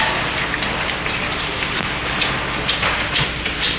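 Low hiss with a few faint, scattered clicks, mostly in the second half.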